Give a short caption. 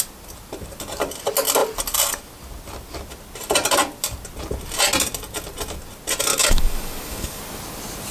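Irregular metallic clinks, knocks and scrapes of a steel rod worked against the thin steel brim of an old helmet as its dents are straightened.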